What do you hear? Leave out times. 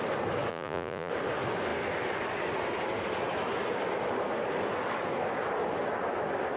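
Steady jet noise from a formation of Aermacchi MB-339 jet trainers flying overhead, with a crowd of spectators talking underneath.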